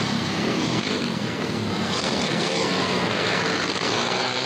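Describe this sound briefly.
Several racing motorcycles running hard on a dirt TT track, their engine pitch rising and falling as the bikes accelerate and back off.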